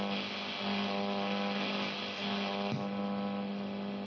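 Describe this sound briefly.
National Ekco valve radio being tuned between stations.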